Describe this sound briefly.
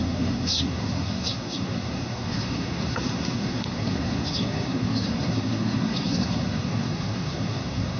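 Outdoor ambience: a steady low rumble under scattered short, high chirps of small birds.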